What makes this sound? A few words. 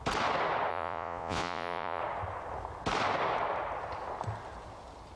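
pistol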